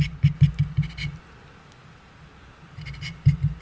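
Rapid clicks and soft knocks in two bursts, about a second each, with a quiet gap of about two seconds between.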